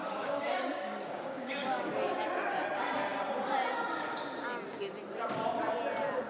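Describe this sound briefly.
Basketball dribbled and bounced on a hardwood gym floor during a youth game, with indistinct voices of players and spectators echoing in the large gym.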